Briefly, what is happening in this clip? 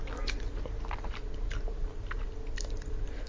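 Close-miked chewing of instant ramen noodles.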